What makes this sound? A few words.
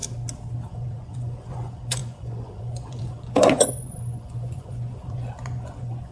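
ratchet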